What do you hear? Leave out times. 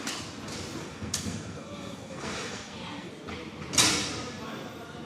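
Foosball game in play: the ball and the players' rods knocking against the table, a few sharp knocks standing out.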